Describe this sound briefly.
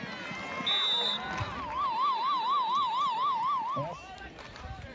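Football crowd shouting and cheering from the stands.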